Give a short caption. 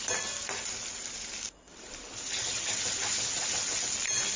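Garlic, onion, ginger and chilli paste sizzling in hot oil in a steel kadhai, with a steel spoon scraping and clicking against the pan as it is stirred.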